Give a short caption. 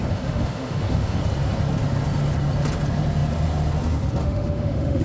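Engine and road noise of a vehicle driving through city traffic, steady apart from a few brief dips.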